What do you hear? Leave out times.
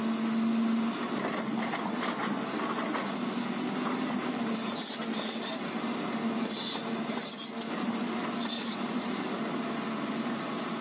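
Komatsu PC450 excavator's diesel engine running steadily under load as it drags a stripped excavator undercarriage on its steel tracks. Brief high metal squeaks and sharp clanks break in several times, mostly in the first two-thirds.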